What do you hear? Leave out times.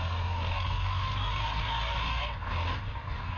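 John Deere tractor's diesel engine running steadily.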